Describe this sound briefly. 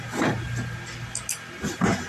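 Short sharp clicks and knocks at irregular intervals.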